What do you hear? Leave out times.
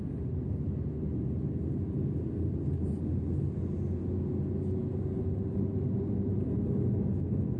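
Steady low rumble of engine and tyre road noise, heard inside a moving car's cabin.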